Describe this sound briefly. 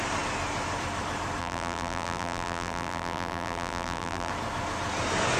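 Old flat-fender jeep driving hard through deep mud.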